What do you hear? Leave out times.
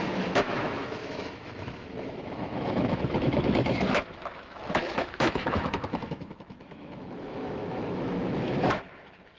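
Skateboard wheels rolling on concrete, broken by several sharp cracks of the board's tail popping and the board slapping down on landings.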